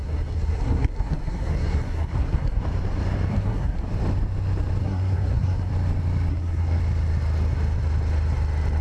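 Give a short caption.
Moto Guzzi Griso 8V SE's air-cooled V-twin running steadily under way, heard from the bike itself over a steady rush of wind and road noise.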